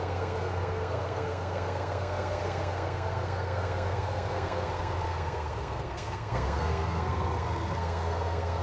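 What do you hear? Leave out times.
Heavy diesel engine of earthmoving machinery running steadily, with a faint wavering whine above its deep hum.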